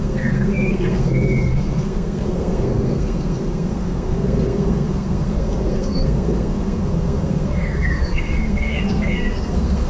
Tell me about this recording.
This recording was made by strapping my EDIROL R-09 onto the underside of a bird table with a cable tie. From there is picks up on the ceramic wind chimes that hang near the back door, the birdsong of the birds that hang out in a nearby Walnut tree and the surrounding hedges, the huge noise of planes passing on the flight path to Heathrow, some noises from vehicles on the nearby roads, a blackbird, and a general rumble of traffic. A couple of wood pigeons also sound in the recording, and there is a tapping sound, produced by the birds fetching seed off the table with their beaks.